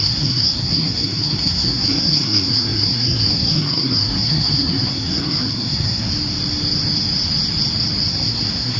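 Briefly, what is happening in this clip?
Outdoor nature ambience.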